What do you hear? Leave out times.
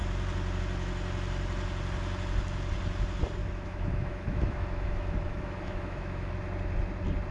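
Sailboat's engine running steadily at low speed, with a constant drone and hum.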